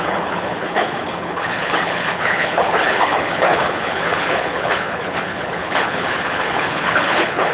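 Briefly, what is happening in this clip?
Heavy demolition machinery wrecking a reinforced-concrete building: steady machine noise under irregular crashes and clanks of breaking concrete and steel.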